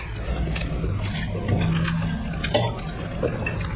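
Close, wet eating sounds from two people chewing rice and curry eaten by hand, with scattered lip smacks and mouth clicks.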